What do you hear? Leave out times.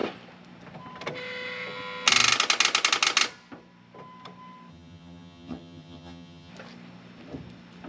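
A truck's starter tried on a failing battery: a warning tone.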